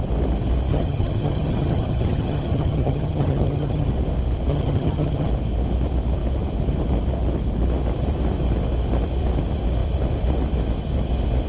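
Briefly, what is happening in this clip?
Steady wind rush buffeting the microphone of a hang glider's boom-mounted camera in flight, a continuous low rumble that does not let up.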